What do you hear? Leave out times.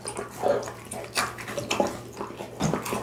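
A pit bull eating raw food close to the microphone: a dense run of wet chewing, smacking and licking sounds.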